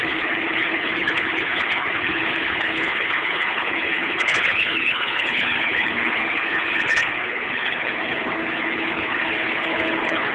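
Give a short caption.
John Deere 6930 tractor's six-cylinder diesel engine running steadily while pulling a plough, heard from inside the cab.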